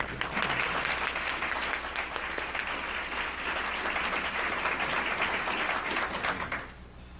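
Audience applauding: the clapping starts at once and dies away about six and a half seconds in.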